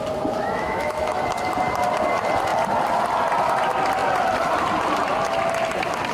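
Many voices cheering and whooping in overlapping rising and falling calls, with clapping and the splashes of a line of divers jumping into the pool together.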